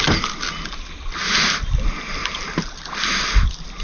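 Water lapping against the hull of a small boat in soft washes that come and go about every couple of seconds, with a few small clicks of handling near the start.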